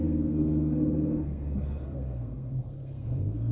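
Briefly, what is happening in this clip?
Car engine heard from inside the cabin as the car pulls away slowly: a few sharp clicks and knocks.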